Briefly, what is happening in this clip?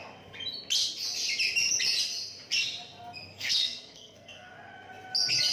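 Caged lovebirds calling in shrill, high chirps.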